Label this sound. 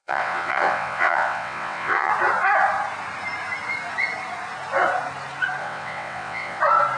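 dog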